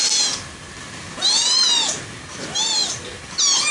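Very young kittens mewing, about three thin, high calls that each rise and fall in pitch.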